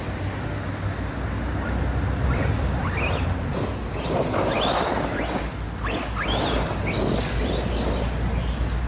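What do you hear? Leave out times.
Arrma Typhon RC buggy's electric motor whining up in several short rising bursts as it accelerates and slides on loose dirt, over a steady hiss of tyres spraying dirt. It is on a test run after a rear differential rebuild.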